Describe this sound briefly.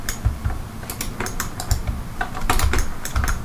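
Computer keyboard keys and mouse buttons clicking in an irregular, fairly quiet run of light taps, as shortcuts and edits are made in 3D modelling software.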